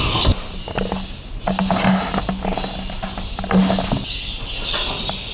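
Swiftlets calling in a swiftlet house: a thin, high chirp, rising slightly and repeated about once a second, over a low steady hum, with a few sharp clicks.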